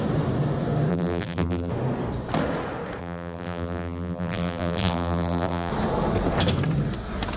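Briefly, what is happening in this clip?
Skateboard wheels rolling on concrete, a steady low rumble broken by several sharp clacks of the board hitting the ground.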